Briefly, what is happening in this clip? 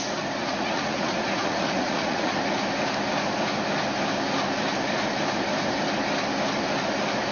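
Steady drone of an idling diesel locomotive.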